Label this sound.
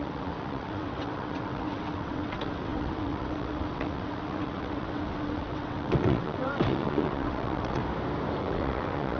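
outdoor ambience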